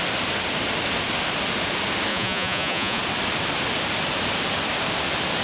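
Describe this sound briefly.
Waterfall cascading over rocks.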